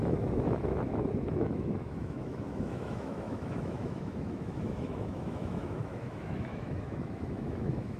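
Rough surf breaking on a sandy beach, mixed with wind buffeting the microphone. The noise swells louder near the start and again near the end.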